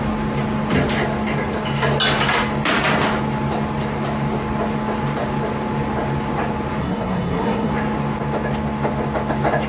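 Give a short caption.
Scattered clicks and light metal clinks as the tractor bonnet's hold-down knobs, bolts and washers are unscrewed and handled, over a steady faint hum.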